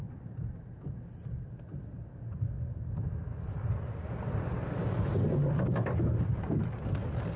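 Heavy rain and gusting wind beating on a car, heard from inside it, over a steady low rumble. The rush of rain and wind swells about three and a half seconds in and is loudest near the end.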